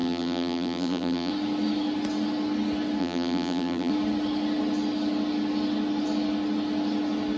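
Horse solarium's overhead infrared lamp unit running: a steady electrical hum with one constant low tone over an even fan-like hiss.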